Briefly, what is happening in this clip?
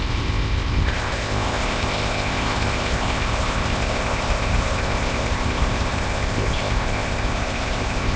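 Car engine idling steadily with the air-conditioning compressor running while the system is charged with refrigerant.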